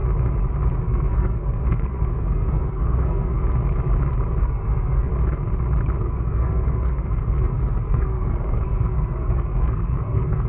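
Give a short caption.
Steady wind rumble on the microphone of a moving bicycle, mixed with tyre and road noise, heaviest in the low end with a faint steady hum above it.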